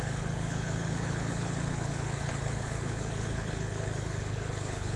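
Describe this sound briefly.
KTM 390 Adventure's single-cylinder engine running under way.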